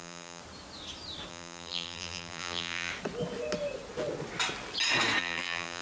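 Small birds chirping in the background, with a few longer mid-pitched calls, over the light clink and scrape of spoons on plates. A brief, louder scraping rush about four and a half seconds in is the loudest sound.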